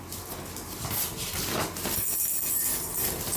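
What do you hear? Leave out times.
Yorkshire Terrier puppies playing: a few short, scattered yips and whimpers among the scuffle of their play.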